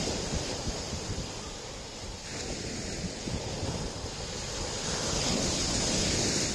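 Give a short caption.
Sea waves breaking on a pebble beach.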